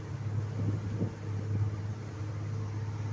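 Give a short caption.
Speedboat engine running steadily under way, a low even drone, with water rushing and hissing in the wake alongside the hull.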